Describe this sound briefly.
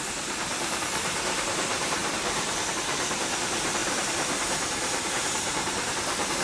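Shay geared steam locomotives working hard as they push a long, heavy passenger train up grade: a steady, loud hiss of exhaust and steam.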